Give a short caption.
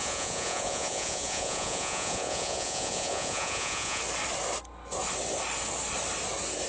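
Iwata HP-C Plus airbrush hissing steadily as it sprays light dust coats of paint, with six brief breaks where the trigger is let off.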